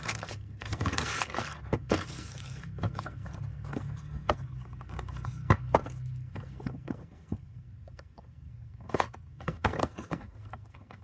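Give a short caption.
Hands opening a vinyl figure's cardboard box and plastic blister packaging.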